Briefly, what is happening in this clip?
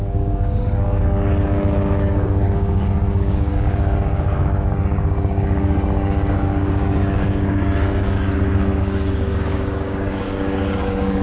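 An aircraft flying low overhead.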